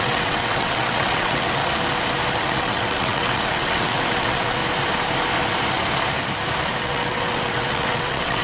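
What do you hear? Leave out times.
Fire engine running at idle: a steady engine drone with a constant mid-pitched hum over it.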